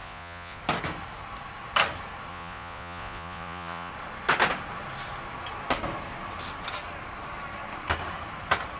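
Tins and a glass bottle knocking and clinking on a stainless-steel counter as drinks are prepared: about eight sharp clacks spread unevenly, two in quick succession near the middle, over steady background noise.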